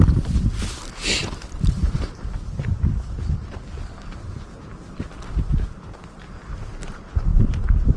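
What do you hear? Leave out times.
Footsteps on a dirt and gravel mountain track, a run of short crunching steps with pauses.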